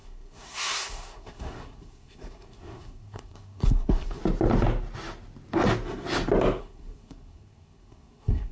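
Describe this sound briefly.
Stack of paperback manga volumes handled on a wooden tabletop.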